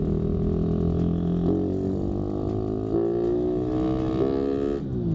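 Suzuki Raider 150 motorcycle's single-cylinder four-stroke engine running under way. Its pitch steps twice, about one and a half seconds in and again about three seconds in, rises slowly, then drops near the end.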